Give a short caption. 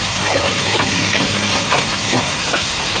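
Electric trolling motor humming steadily, with small water slaps and ticks against the boat hull.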